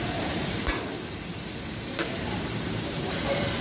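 Chopped tomatoes, onion, garlic and ginger sizzling as they sauté in butter in a metal pot, stirred with a metal spoon, with two sharp knocks of the spoon against the pot, about a second in and again past two seconds.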